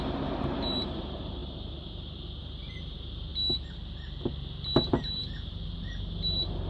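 Induction cooker's control panel beeping as its buttons are pressed after the cooker has thrown an error: six short high beeps at uneven intervals, with a few sharp clicks, over a steady low hum.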